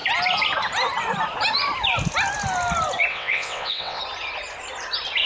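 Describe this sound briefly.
Birds chirping and calling.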